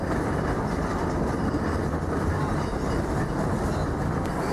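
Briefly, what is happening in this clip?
Narrow-gauge forest railway train running along the track, heard from aboard a carriage: the steady, loud running noise of the wheels and coaches.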